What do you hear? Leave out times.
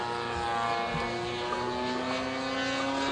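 Radio-control model airplane engine running steadily, its pitch slowly sagging and rising again.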